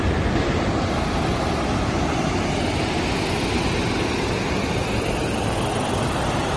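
Steady rushing roar of white-water rapids in the river below the dam, an even rush that does not change.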